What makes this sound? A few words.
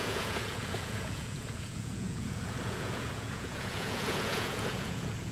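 waves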